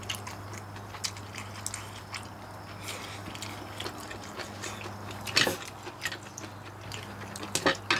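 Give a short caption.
People eating pork-bone stew and spicy stir-fried noodles.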